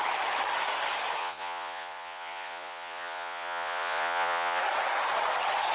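Steady rushing noise of road traffic, dipping about one and a half seconds in and swelling again toward the end.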